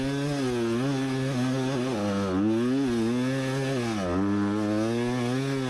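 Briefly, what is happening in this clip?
Off-road motorcycle engine revving up and down over and over, its pitch rising and falling, as a dirt bike labours in deep sand.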